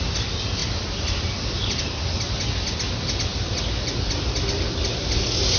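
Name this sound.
outdoor ambience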